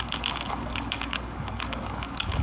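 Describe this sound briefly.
Hands rummaging through a box of plastic dice, small plastic toys and foil-wrapped sweets.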